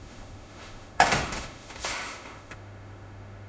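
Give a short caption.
A metal baking tray of oven fries sliding out of the oven on its rack with a clatter and scrape.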